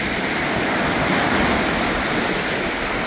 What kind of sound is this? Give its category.
Soundscapes > Nature